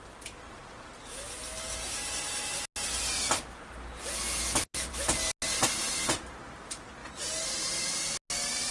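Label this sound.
drill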